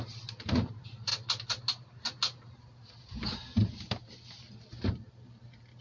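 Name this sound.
tool handling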